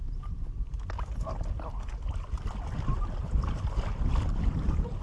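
Wind buffeting the microphone as a steady low rumble. Faint, irregular small ticks and chirps begin about half a second in.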